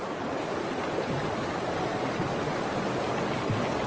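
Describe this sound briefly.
Fast river water rushing steadily as bison wade and swim across the current.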